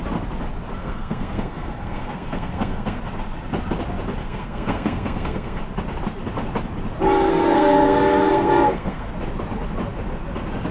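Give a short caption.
Narrow-gauge passenger train rolling along the track with a steady rumble and clatter of wheels on rail.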